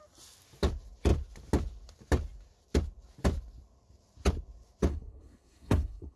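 A hand knocking on the plastic dashboard housing of a Honda Accord Euro R's top clock/climate display: about ten sharp knocks, roughly half a second apart, starting about half a second in. The knocking is meant to jolt the intermittently dead display back on, which could point to a faulty circuit board or a poor connection.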